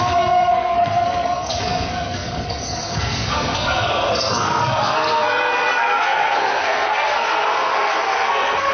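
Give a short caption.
A basketball being dribbled and bouncing on a hardwood court during live play, with sneakers squeaking briefly and often and players calling out, all echoing in a sports hall.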